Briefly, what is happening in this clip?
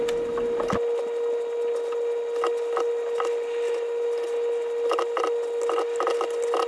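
Light, irregular clicks and taps from a USB mouse fitted with a force-sensitive resistor, being pressed and slid on a mouse pad to draw brush strokes. A faint steady hum runs underneath.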